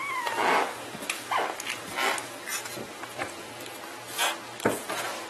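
Nearly four-week-old kittens scuffling in a cardboard box: scattered scratchy scrapes and light taps of paws and claws on cardboard and bedding, with one short high mew right at the start.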